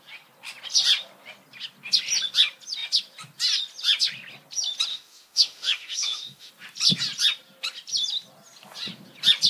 Filotas, Greece - Mornings of the past